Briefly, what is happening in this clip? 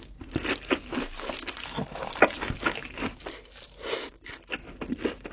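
Close-miked biting and chewing of crispy fried chicken: dense crunching of the breaded crust.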